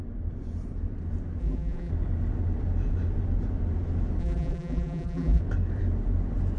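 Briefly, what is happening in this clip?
Steady low rumble of a moving vehicle driving along a city road.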